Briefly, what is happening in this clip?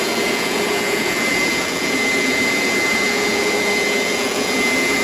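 Hoover SteamVac Dual V upright carpet cleaner running steadily as it is moved over a rug, its motor giving a steady high whine over a loud rushing noise.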